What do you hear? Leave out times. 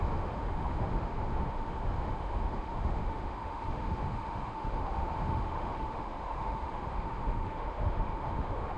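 Wind rushing over the microphone and tyre rumble from a road bike descending at speed, fairly even throughout, with a thin steady whine underneath.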